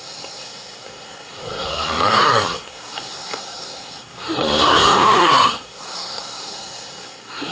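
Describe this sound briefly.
A sleeping man snoring loudly.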